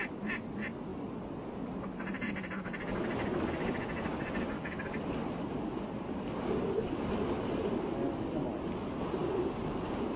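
Ducks quacking: a few quacks right at the start, then a faster run of quacking calls from about one and a half to four and a half seconds in, over a steady low background rumble.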